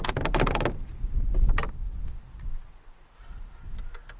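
Wind rumbling on the microphone, with a run of clicks and knocks in the first two seconds from a spinning rod and reel being handled in a canoe. It grows quieter after that, with a few faint ticks near the end.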